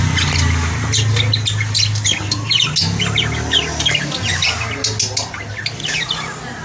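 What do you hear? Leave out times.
Budgerigars chirping: many short, high chirps throughout.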